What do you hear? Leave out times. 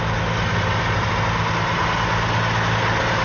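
Diesel semi-truck engines running steadily at low revs, idling and rolling slowly.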